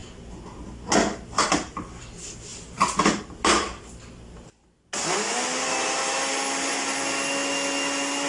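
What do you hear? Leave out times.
A few knocks and clicks as a small plastic grinder jar is handled and set in place.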